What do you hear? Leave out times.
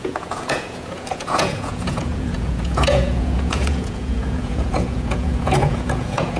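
Scattered small clicks and knocks of wire spade connectors and plastic fittings being worked loose by hand inside a dismantled DeLonghi ESAM espresso machine.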